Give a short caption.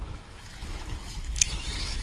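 A hooked snakehead being reeled in and dragged through shallow, grassy water: faint splashing and swishing.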